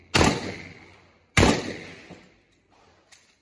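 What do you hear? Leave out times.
A shot timer beeps.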